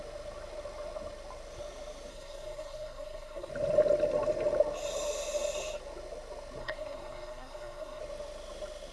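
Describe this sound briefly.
Scuba diver breathing underwater through a regulator.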